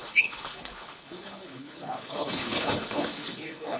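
Voices talking in the gym during sparring, with one short, sharp, high-pitched blip about half a second in that is the loudest sound.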